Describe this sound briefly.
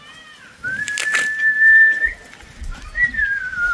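A person whistling: long level notes alternate with slow downward-sliding notes.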